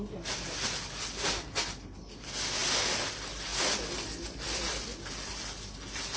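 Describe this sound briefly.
Rustling and scattered clicks of clothes and hangers being handled, with faint voices in the background.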